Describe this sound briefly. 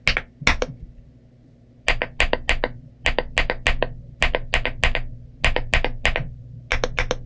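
Mchose GX87 aluminum TKL mechanical keyboard with KTT Vintage White linear switches on a polycarbonate plate and doubleshot PBT Cherry-profile keycaps being typed on. A stretch of typing, a short pause.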